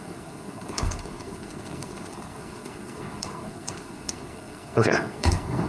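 A few faint, scattered laptop key taps against near silence, the speaker paging through presentation slides.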